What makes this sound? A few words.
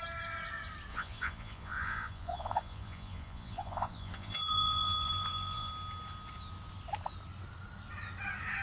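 chicken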